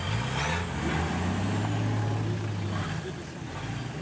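Off-road 4x4's engine held at high revs under load, pulling the vehicle up a steep, rutted dirt bank. The revs rise about a quarter second in, hold steady, and ease off near the end.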